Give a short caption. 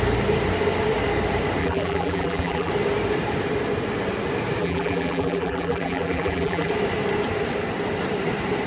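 Seibu 30000 series train cars rolling slowly past a station platform, hauled unpowered in a rolling-stock delivery: steady wheel-and-rail running noise with a steady hum.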